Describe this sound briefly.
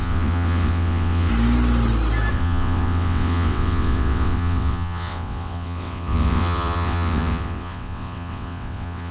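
Heavy diesel engine of earthmoving machinery running at a steady pitch.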